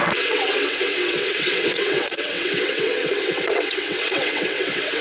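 Small clicks and clinks of tableware being handled on a camp table, with a pair of light clinks just before halfway and one sharper clink a little after.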